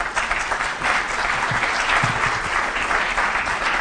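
Audience applauding, a steady dense clapping that starts as the talk ends.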